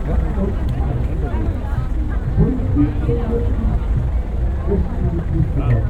Deutz, Cologne, Germany - demonstration against right wing movement
some sounds from a demonstration against a recent weird right wing movement, which tried to gather in Cologne, unsuccessfully
(Sony PCM D50, OKM2)